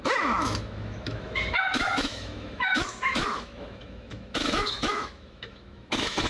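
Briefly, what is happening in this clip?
A dog barking repeatedly.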